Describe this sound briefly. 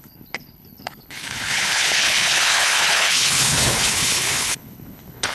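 Tiger prawns sizzling on a hanging fire bowl over an open fire.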